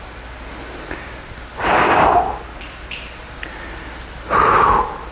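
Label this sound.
breathing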